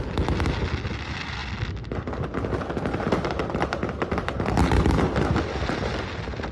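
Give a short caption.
Fireworks going off in quick succession: a dense, continuous crackle of bursting shells and reports with low booms underneath.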